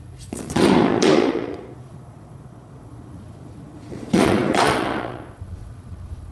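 Softball pitches caught by the catcher: two pitches, each heard as a pair of sharp smacks less than half a second apart, the ball popping into the catcher's leather mitt, with echo off the hard walls of an indoor training facility.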